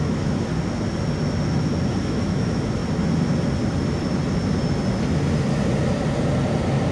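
Steady cockpit noise of an ATR 72-600 turboprop on final approach: its Pratt & Whitney PW127M engines and propellers with the airflow, a deep even rumble with a thin high whine held over it.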